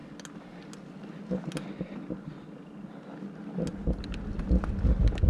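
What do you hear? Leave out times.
Mountain bike ridden along a dirt singletrack trail.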